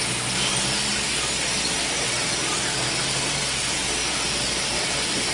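Steady hiss of a pizza base frying in a cast-iron skillet on the gas stove.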